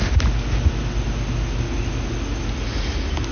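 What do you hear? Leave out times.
Pencil point working through a paper template into a foam printing plate.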